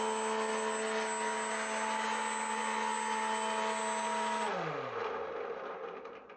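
Brushless electric motor and propeller of a 3D-printed RC seaplane running at a steady speed with a faint high whine during a final pre-flight check. About four and a half seconds in it is throttled down and spins down in falling pitch to a stop.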